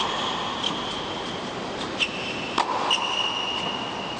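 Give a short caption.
Tennis balls being struck with a racket in a rally on an indoor court.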